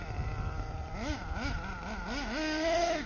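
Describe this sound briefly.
Radio-controlled monster truck's motor revving up and down over and over.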